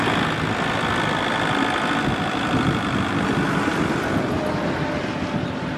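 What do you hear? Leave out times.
Ford 1920 compact tractor's four-cylinder diesel engine running as the tractor is driven, with a few sharp clicks.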